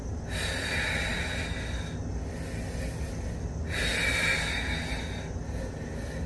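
A woman's slow, deep breathing as she holds a yoga side plank: two full breath cycles, each a longer, stronger breath followed by a softer one. A low, steady hum runs underneath.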